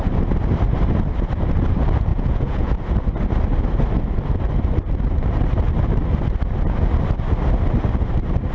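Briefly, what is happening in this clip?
Wind buffeting the microphone of a camera mounted outside on a moving dump truck, over the low, steady rumble of the truck driving at road speed.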